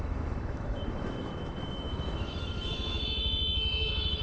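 Motorcycle running in traffic with a steady low rumble of engine and wind on the microphone. A vehicle horn sounds in the second half, held for about two seconds.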